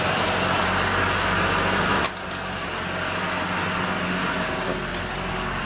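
A 1974 BMW 2002's four-cylinder engine running steadily at a fast idle after a cold start. The sound drops abruptly about two seconds in. There is a short, sharp knock near the end.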